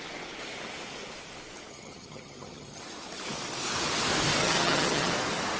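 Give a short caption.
Gentle sea waves breaking against rocks and washing up a rocky beach, swelling and fading in slow surges.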